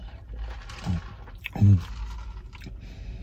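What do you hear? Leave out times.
A man sipping a drink through a straw from a foam cup, with faint wet mouth and swallowing sounds.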